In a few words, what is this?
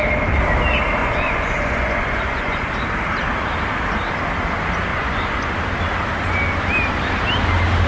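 train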